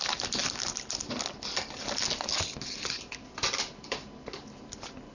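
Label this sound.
foil wrapper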